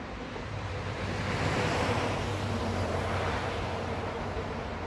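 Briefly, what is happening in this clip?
A motor vehicle passing, its noise swelling and fading over a steady low engine hum.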